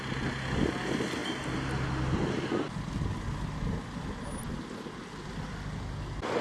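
Heavy vehicle's engine running with a steady low hum. The sound changes abruptly about two and a half seconds in and again near the end.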